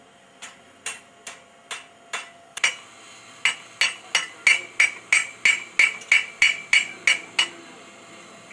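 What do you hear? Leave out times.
Hand hammer striking a red-hot railroad spike on a steel anvil, forging it into a tomahawk head.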